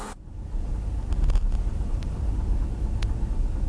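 A hissing sound cuts off sharply a moment in, giving way to the steady low rumble of a car driving at highway speed, engine and tyre noise, with a few faint clicks.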